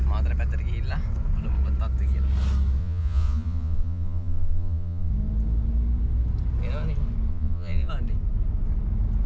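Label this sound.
car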